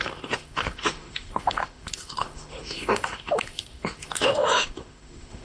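Close-miked chewing of a soft fruit-filled rice cake: a dense, irregular string of short mouth clicks and smacks, with a longer noisy stretch about four seconds in.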